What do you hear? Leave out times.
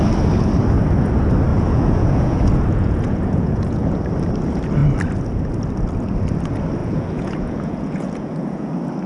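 Ocean surf and water washing around a camera held at the water's surface, with wind on the microphone.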